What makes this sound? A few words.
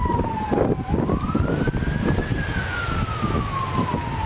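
siren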